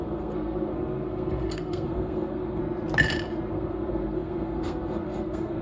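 Metal kitchen tongs with silicone tips clicking faintly while handling fried bananas on bamboo sticks, with one sharper clink about halfway through. A steady low hum sits underneath.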